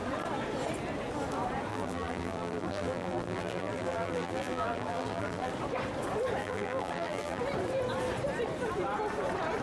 Hoog-Catharijne CS en Leidseveer, Utrecht, Niederlande - steps and cases 2
listen to the waves of people arriving and leaving - this recording follows as third to steps, steps and cases